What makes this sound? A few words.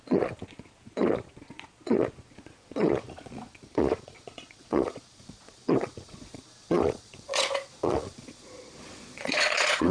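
gulping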